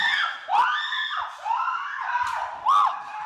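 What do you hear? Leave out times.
Two girls screaming in fright, a run of about five loud, shrill shrieks starting suddenly, as a rodent darts out from under a pallet they have lifted.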